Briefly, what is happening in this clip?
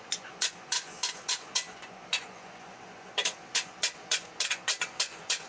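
Small hammer tapping metal anchors into concrete through the mounting holes of a stainless steel dog waterer.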